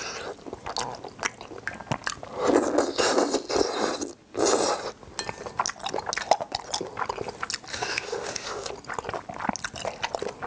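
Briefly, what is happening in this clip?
Close-miked chewing of boneless chicken feet and thick Chinese glass noodles: a dense run of small sticky clicks and crunches.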